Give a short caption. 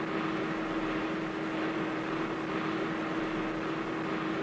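Car driving at a steady cruise, engine and road noise heard from inside the cabin, with a constant steady drone and no change in speed.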